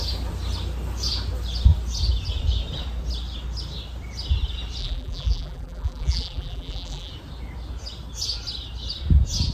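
Garden birds chirping and twittering, a quick run of short high chirps several times a second, over a faint low steady rumble.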